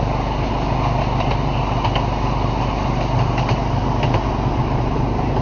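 Miniature railway train running along its track: a steady mechanical drone with a few faint clicks.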